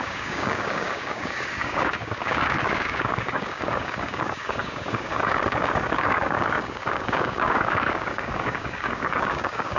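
Wind buffeting the microphone on a moving motorbike, with a rushing noise that swells and fades in gusts, over road and traffic noise.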